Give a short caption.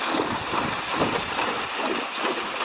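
A horse's hooves splashing through shallow floodwater in quick, irregular slaps and sprays, growing gradually fainter as it moves away.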